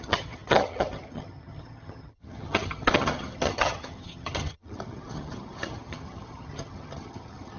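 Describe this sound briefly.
Skateboard wheels rolling on concrete, with repeated sharp clacks of the board popping and landing on trick attempts. The sound is broken by several abrupt cuts.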